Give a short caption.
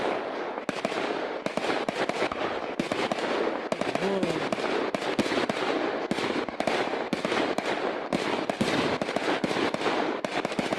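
Fireworks display.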